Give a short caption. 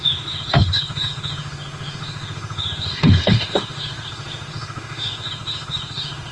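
Small birds chirping rapidly and repeatedly over a steady low rumble, with a few sharp knocks.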